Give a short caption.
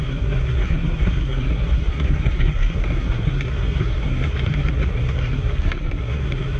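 Helicopter in steady cruise flight, its engine and rotor noise heard from inside the cabin as a loud, steady drone.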